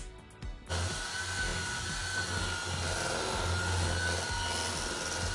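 Electric hand mixer running at a steady speed, its beater whisking thick sunflower seed butter in a metal bowl. The motor starts abruptly about a second in, with a steady whine that wavers slightly in pitch over a low hum.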